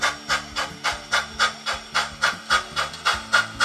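Tsunami 2 steam sound decoder in a model steam locomotive, chuffing at an even beat of about four exhausts a second over a steady low hum, as the locomotive works up a 3% grade; the decoder's dynamic exhaust sets the chuff by the load.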